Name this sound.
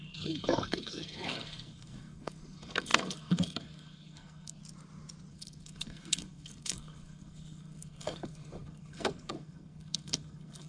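fish splashing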